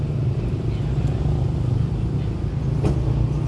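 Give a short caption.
A motor vehicle engine idling steadily with a low hum, with a couple of light knocks over it.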